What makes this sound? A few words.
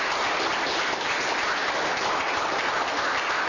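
applause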